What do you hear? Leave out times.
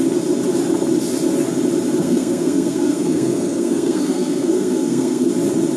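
A steady, low rushing noise that does not change.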